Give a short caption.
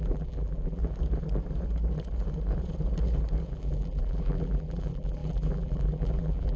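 Wind buffeting the microphone of a camera on a bicycle riding a gravel road, with a steady low rumble and a constant scatter of small clicks and crunches from the tyres on loose gravel and the bike rattling over it.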